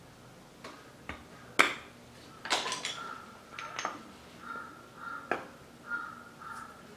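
Metal knocks and clinks from a Yamaha TDR250's two-stroke cylinder being handled on a wooden block while its exhaust power valve is worked out. One sharp knock comes about two seconds in, followed by a run of lighter clinks, with a short high tone repeating behind them.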